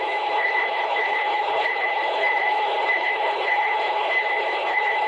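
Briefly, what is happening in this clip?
Steady running noise from O-gauge model trains on a display layout.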